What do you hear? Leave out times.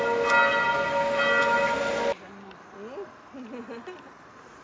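Road traffic and crowd chatter on a busy city boulevard, cars passing, changing abruptly at a few cuts.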